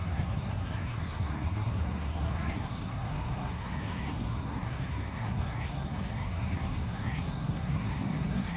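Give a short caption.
A cat chewing food, with faint irregular clicks, over a steady high insect drone and repeated short rising chirps.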